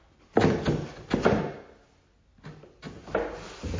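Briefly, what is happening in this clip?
Crown molding being handled and pushed into place against the wall and ceiling: a series of hollow knocks and thunks with scraping and rubbing between them.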